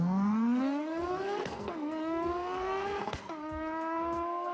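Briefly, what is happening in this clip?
A man imitating a motorbike engine with his voice and lips.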